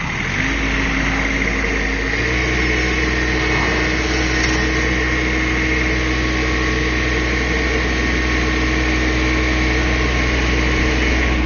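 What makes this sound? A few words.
tractor engine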